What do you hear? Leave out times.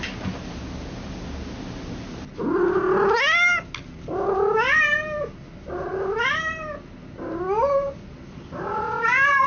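Domestic cat meowing over and over.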